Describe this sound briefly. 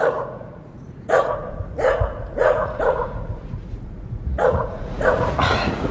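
A West Highland terrier barking repeatedly: about ten sharp barks in irregular runs, over a low steady hum.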